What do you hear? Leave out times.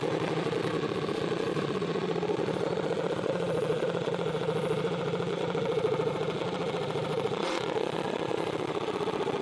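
Mini bike's small engine running steadily, its pitch wavering a little, with three sharp clicks along the way.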